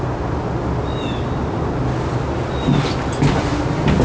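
Steady low room noise with a faint, short, high chirp about a second in; near the end, a few soft knocks and taps from a paintbrush and palette being handled.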